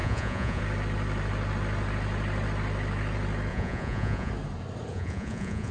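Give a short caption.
Jensen wood chipper's engine running steadily.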